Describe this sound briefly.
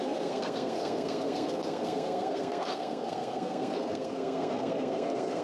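Powerful gas wok burner running with a steady rush as rice is stir-fried in a wok.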